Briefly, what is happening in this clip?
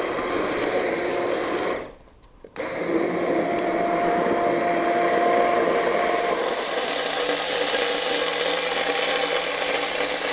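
Immersion blender running in a pot of thick tomato sauce, pureeing it: a steady motor whine with churning.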